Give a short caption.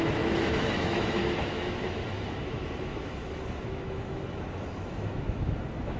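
Six-car Kintetsu electric train made up of 2410, 9020 and 1422 series cars pulling away: its traction-motor whine climbs in pitch as it gathers speed, over heavy wheel-on-rail running noise.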